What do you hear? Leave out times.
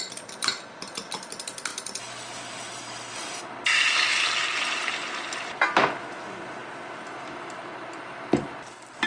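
Kitchen cooking sounds: a wooden spoon stirring and knocking in a pot of stew, with a few bursts of clattering.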